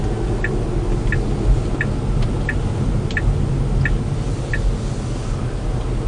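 Tesla's turn-signal indicator ticking evenly about one and a half times a second, stopping about five seconds in, over a steady low rumble of road and cabin noise.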